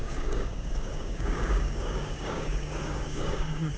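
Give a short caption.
Water rushing and wind on the microphone while riding a small boat's wake at speed, over the steady drone of the jon boat's outboard motor.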